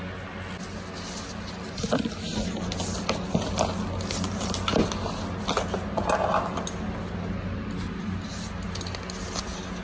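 A roll of white adhesive tape being handled and unrolled on a table: a run of light clicks, taps and rustles between about one and a half and six and a half seconds in, the loudest a sharp knock about four and a half seconds in.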